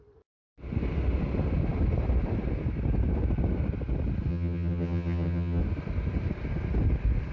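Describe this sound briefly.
Steady rush of wind and road noise from a vehicle driving along a road, heard from on board.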